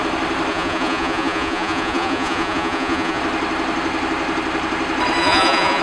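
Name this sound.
crane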